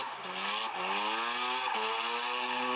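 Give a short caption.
Mazda RX-7 FD's rotary engine revving up and down repeatedly while the car drifts, with tyre squeal.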